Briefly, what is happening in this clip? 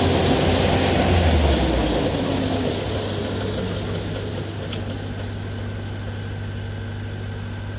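Kubota ER 470 combine harvester's diesel engine running steadily while the machine manoeuvres.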